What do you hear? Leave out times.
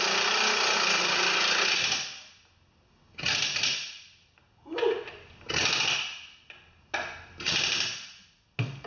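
Corded electric impact wrench running down engine mounting bolts into an aluminum engine base.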